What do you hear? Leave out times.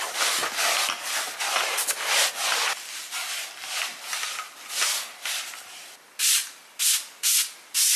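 Sticky lint roller rolled back and forth over fabric sofa cushions, a rasping rub with each stroke.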